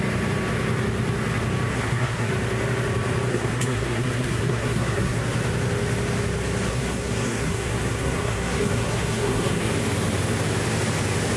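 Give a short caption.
Plastic film crushing and washing line running, its motors, conveyors and washing machinery giving a loud, steady mechanical drone with several steady hum tones over it.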